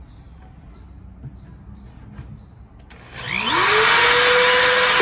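Electric drill spinning up about halfway in and boring a 3/8-inch hole through the wall of a plastic food container, the motor whining at a steady pitch over the loud hiss of the bit cutting plastic. The motor stops shortly before the end.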